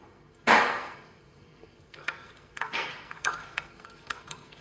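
One sharp knock about a second in, then a metal spoon clinking and scraping against a ceramic bowl in light, irregular taps as seasonings and soy sauce are stirred together.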